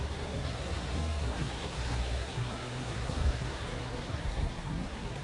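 Wind blowing through leafy bushes: a steady rustling hiss over an uneven low rumble.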